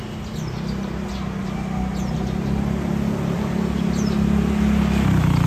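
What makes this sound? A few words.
train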